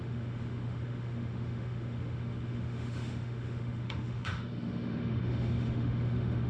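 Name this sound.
bore gauge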